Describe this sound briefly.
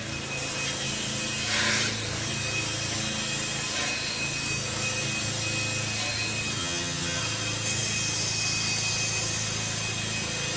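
CNC metal spinning lathe running, its forming roller pressed against the spinning metal workpiece on the mandrel: a steady machine hum with a thin high tone, and several brief rasping surges as the roller works the metal.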